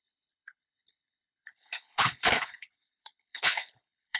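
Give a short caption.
Sharp knocks and clicks of hair-styling tools being handled: a tail comb and a pair of GHD hair straighteners.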